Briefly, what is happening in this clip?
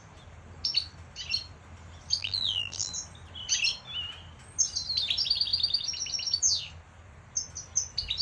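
European goldfinches singing: bursts of quick, high twittering chirps and trills, phrase after phrase with short pauses between.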